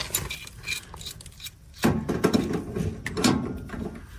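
Light metallic clinks and handling noise as a crescent wrench is brought onto a brass line-set fitting on a heat pump's service valve. There are scattered small clicks, busier from about two seconds in, and a sharper click about three and a half seconds in.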